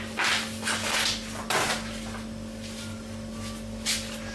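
A folded paper instruction manual and paper packaging being handled and folded: a few short, sharp rustles and crackles in the first two seconds and one more about four seconds in, over a steady low hum.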